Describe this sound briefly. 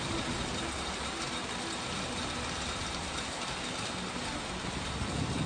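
A steady, noisy din with a faint engine hum from an excavator at a demolition site.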